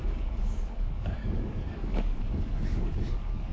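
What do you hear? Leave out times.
Steady low wind rumble on a ride-mounted action camera's microphone from riding along a road.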